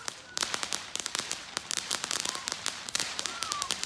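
Ground fountain firework spraying sparks with a dense, rapid crackle of many small pops that starts just before and runs on without a break.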